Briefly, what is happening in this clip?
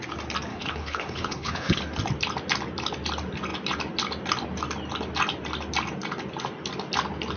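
A 40-day-old Labrador puppy lapping milk fast from a steel bowl: a steady run of quick, closely spaced lapping clicks.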